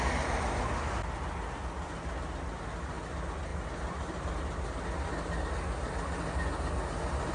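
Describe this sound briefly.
GE diesel-electric locomotives (Dash 9-44CW and ES44DC) idling with a steady, deep rumble.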